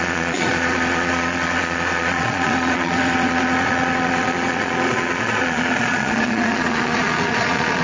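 Takeuchi TL240 compact track loader's diesel engine running steadily, with a sharp knock about half a second in and a smaller double knock about two and a half seconds in as the forks set a load of bins onto the flatbed. Near the end the engine note shifts in pitch.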